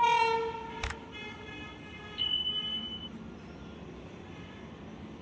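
Horn of an approaching WAP-1 electric locomotive: a loud blast about a quarter second in that fades over the next second or so, with a sharp click about a second in. A second, shriller tone follows about two and a half seconds in and lasts under a second.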